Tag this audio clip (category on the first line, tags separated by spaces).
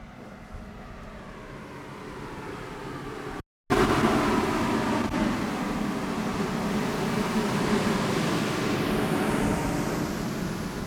Soundscapes > Urban
urban ventilation ventilator